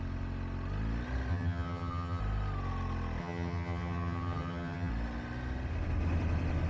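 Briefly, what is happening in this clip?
Kawasaki Ninja H2 SX's supercharged inline-four engine on the move.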